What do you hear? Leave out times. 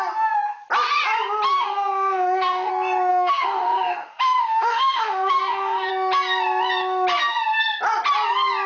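A Weimaraner and a Chihuahua howling together.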